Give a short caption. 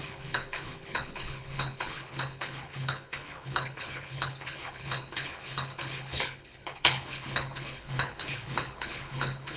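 Long, thin wooden rolling pin rolling dough out on a floured tabletop: a continuous run of small clicks and knocks as the pin rolls back and forth and taps the table.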